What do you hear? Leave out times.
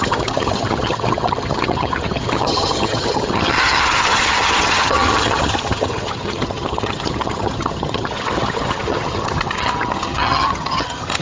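Marinade sizzling in a steel wok as a metal ladle scoops it up and pours it over a whole chicken. The ladle clinks against the wok several times, each clink with a short metallic ring.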